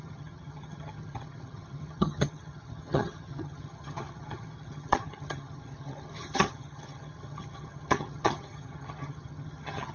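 Dry penne pasta poured from a cardboard box into a pot, with scattered sharp clicks and rattles about eight times over a steady low hum.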